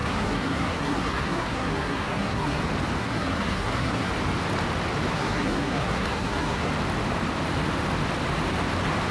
龍門沙灘, Huxi Township - At the beach
At the beach, sound of the Waves
Zoom H2n MS+XY